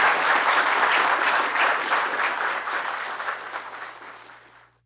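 Audience applauding, loud at first, then fading away over the last two seconds and cutting off.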